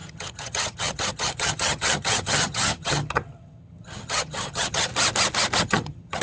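Cordless drill driving screws through a door hinge into wood. It runs in two stretches of a few seconds with a short pause between, pulsing about four to five times a second, then gives one brief final burst.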